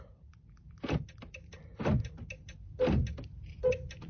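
Car door lock actuators thunking about four times, roughly a second apart, as the lock buttons on a smart key card are pressed, with small clicks between the thunks.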